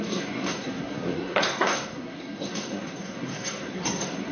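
Metal measuring spoons on a ring clinking and jangling as they are handled on a stone counter: a series of sharp clinks, the loudest about one and a half seconds in.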